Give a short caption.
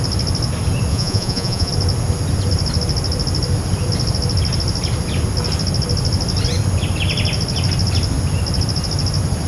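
Insects calling.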